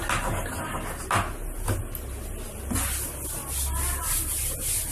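A few sharp taps of chalk on a chalkboard, then a cloth duster rubbing the chalkboard clean in repeated wiping strokes from about halfway through.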